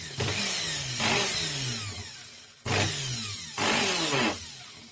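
Brushed motor of a Proton corded screwdriver, opened up, run twice for about three seconds each time, its pitch falling as it winds down after each run. The loose rotor bearing, whose broken plastic seat makes it rattle, is held in place by hand, so the motor runs fairly quietly.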